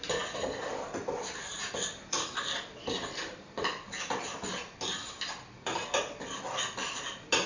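A utensil stirring dry cake mix (flour, cocoa, sugar) in a glass mixing bowl, scraping and clinking against the glass in irregular strokes, roughly one or two a second.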